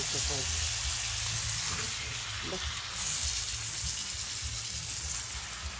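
Whole chicken sizzling steadily on a hot comal, with a low uneven rumble underneath.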